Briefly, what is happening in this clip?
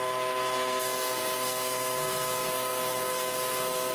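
Compressed-air spray gun hissing in spells as it sprays finish, over a steady drone of held tones that change pitch a few times.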